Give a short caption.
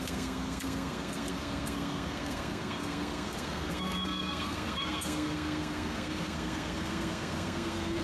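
Street traffic noise dominated by a steady engine hum whose pitch drifts slowly up and down, over a general street hiss.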